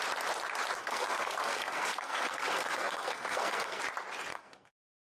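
Audience applauding, a dense patter of many hands clapping that fades quickly near the end and cuts off to silence.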